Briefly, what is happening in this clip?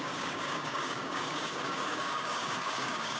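Model railway train running on the layout: the electric motor of a model diesel locomotive whirring and wagon wheels clattering along the track.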